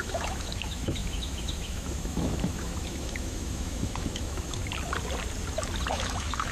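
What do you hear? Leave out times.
Kayak paddle strokes: a double-bladed paddle dipping into the water, with scattered small splashes, drips and light knocks. A steady low rumble runs under them.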